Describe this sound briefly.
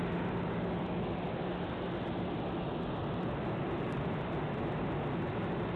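Steady cabin noise of a jet airliner in flight, engine and rushing air heard through the fuselage from a window seat.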